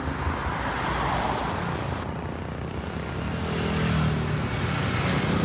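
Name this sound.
vehicle engine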